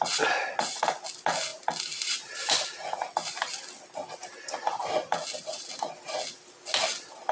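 Soldering iron tip scraping and clicking against the solder joints on the underside of a motherboard while a capacitor is desoldered, with the board being handled: irregular small clicks and scratches.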